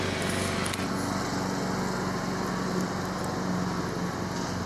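Steady drone of a small engine running, an even low hum that holds unchanged throughout.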